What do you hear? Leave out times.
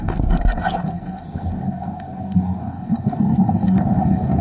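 Scuba diving underwater, heard muffled through a sports camera's waterproof housing.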